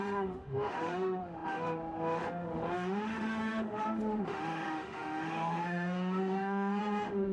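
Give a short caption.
Peugeot 206's engine heard from inside the cabin, driven hard: the revs climb and drop again and again through the run.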